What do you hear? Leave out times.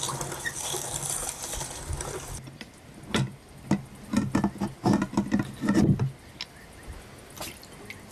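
Hand-cranked metal meat grinder mincing onion: a wet squelching as the pulp is forced through the plate.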